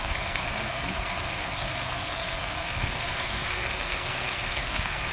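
Boneless chicken leg sizzling steadily in a little oil in a frying pan.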